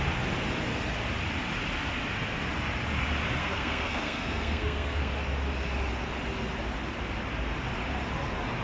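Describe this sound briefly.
City street traffic: a steady wash of cars passing along the avenue.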